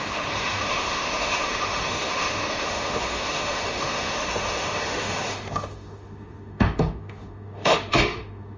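Water running from a kitchen tap into a non-stick pot, stopping just under six seconds in. Then several sharp clanks of the pot being handled and a glass lid set on it, the loudest sounds here.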